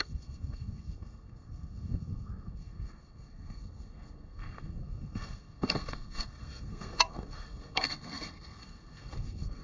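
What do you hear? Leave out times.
Wind rumbling on the microphone.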